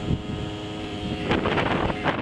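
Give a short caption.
Rieju SMX moped's 50cc two-stroke engine running at a steady cruising speed through its standard exhaust, heard onboard with wind rushing over the microphone.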